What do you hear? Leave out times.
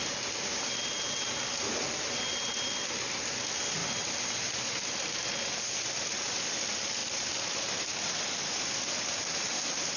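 Automatic kettle-popcorn processing line running: a steady, even, rain-like noise of machinery and popcorn moving through it, with faint steady hums underneath.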